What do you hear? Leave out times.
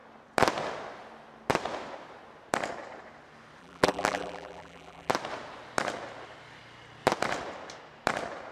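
Multi-shot consumer firework cake firing shot after shot.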